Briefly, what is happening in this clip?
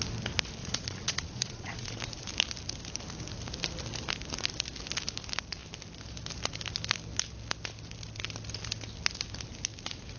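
Prescribed prairie fire crackling through dry goldenrod and other tall prairie stalks: a dense, irregular run of sharp pops and snaps, over a low steady hum.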